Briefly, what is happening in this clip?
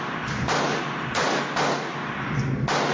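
Walther P22 .22 LR pistol firing five shots at a slow, uneven pace, each a sharp crack that rings off the walls of an indoor range.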